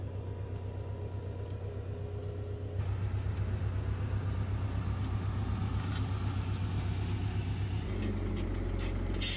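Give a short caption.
Mini excavator's diesel engine running steadily under load as it digs and swings soil.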